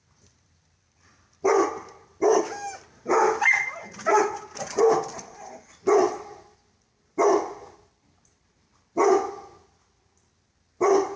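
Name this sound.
dog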